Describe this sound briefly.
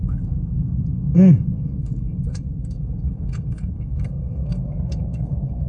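A person chewing the last bite of a burger with closed mouth, giving many small wet mouth clicks.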